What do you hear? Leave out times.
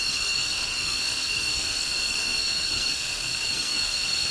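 F-15 twin turbofan jet engines running with a steady high-pitched whine over a loud rushing hiss, the pitch holding unchanged throughout.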